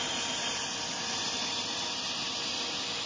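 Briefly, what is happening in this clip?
A small gas turbine engine running with a steady high-pitched whine over a broad rushing noise.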